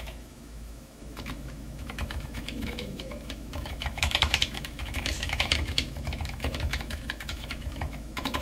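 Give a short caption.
Typing on a GK64 mechanical keyboard with stock Cherry MX Silent Red linear switches (rubber-dampened), foam in the case and under the plate, and PBT XDA keycaps: a quiet, muted stream of keystrokes with a few louder key strikes.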